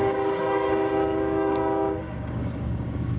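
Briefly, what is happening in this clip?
CSX freight train's diesel locomotive air horn sounding the grade-crossing signal, long, long, short, long, over the low rumble of the diesel engines. After the horn stops, the locomotives pass and the freight cars roll by on the rails.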